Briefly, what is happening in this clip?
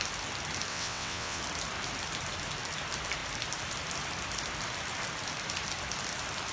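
Heavy rain falling steadily on a wooden deck and leafy shrubs, with water dripping off the edge of a thatched roof: a dense, even hiss scattered with fine drop taps.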